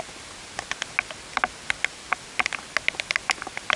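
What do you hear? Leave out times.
Scattered raindrops striking the camera and its housing.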